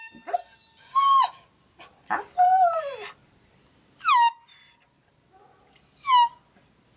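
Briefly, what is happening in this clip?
A handheld air horn gives four short blasts, and a dog answers them with drawn-out howling cries that rise and fall in pitch.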